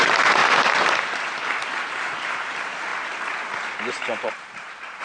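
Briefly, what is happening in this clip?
An audience clapping.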